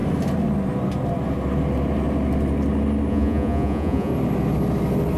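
Tour coach driving, heard inside the cabin: a steady low engine drone with road noise.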